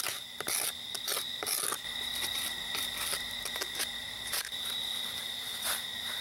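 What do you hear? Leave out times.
A hand trowel scraping and digging into soil in irregular scrapes and clicks, over a steady high trill of crickets.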